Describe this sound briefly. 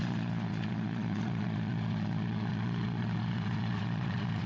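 Engine running at a steady, unchanging speed close by.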